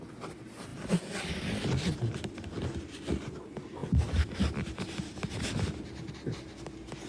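Irregular dull thumps and rustling handling noise from a hand-held phone being moved about, with the loudest thump about three and a half seconds in.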